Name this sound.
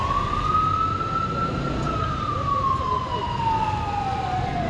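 siren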